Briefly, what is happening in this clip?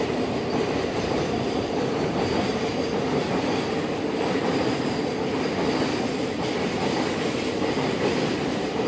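Loaded container freight wagons rolling past at speed: a steady, loud rumble of steel wheels on the rails with rail-joint clatter and a faint, steady high-pitched whine from the wheels.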